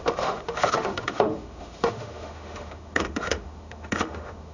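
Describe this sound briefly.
Scattered light clicks and knocks as the solar panel's mount is worked on the metal coop roof.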